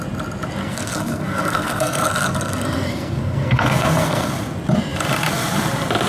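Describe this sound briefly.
Wooden hand-cranked drum carder being turned.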